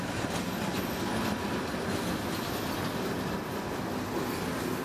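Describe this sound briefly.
Czech class 749 diesel locomotive approaching and passing close by.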